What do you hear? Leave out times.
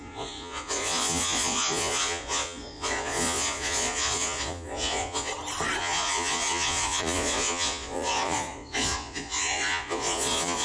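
Metal spoon stirring and scraping a cooking coconut milk, sugar and cornflour mixture around a pan, a rapid continuous scraping with a few short pauses.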